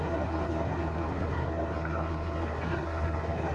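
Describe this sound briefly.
Heavy stream of water gushing from beneath a truck and splashing onto the ground, over the steady hum of an engine running.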